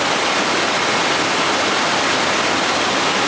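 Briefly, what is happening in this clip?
Loud, steady rushing of water in an indoor koi tank, from the pumped water flow and aeration, with a faint steady whine running through it.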